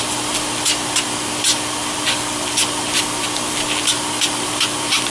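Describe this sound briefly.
Tombow brush marker tip flicking short strokes across card stock.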